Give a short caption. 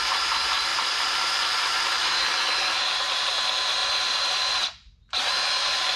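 DeWalt cordless grease gun's motor running in separate bursts as it pumps grease into a driveshaft U-joint's grease fitting.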